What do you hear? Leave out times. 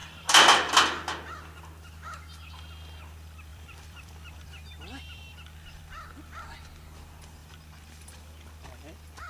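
A metal tube farm gate rattling and clanking as it is unlatched and pushed open from horseback.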